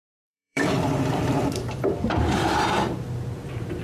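Silence, then from about a second in, wood scraping and rubbing with a couple of sharp knocks as a turned wooden lid is pressed against its body to test the fit of the freshly cut recess. After about three seconds it drops to a faint steady hum.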